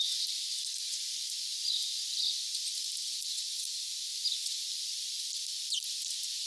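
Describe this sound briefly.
European greenfinch cracking sunflower seeds, giving scattered sharp clicks, over many short, high chirps of small birds.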